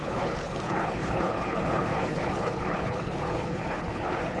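Steady engine drone and rushing noise aboard a moving river tour boat.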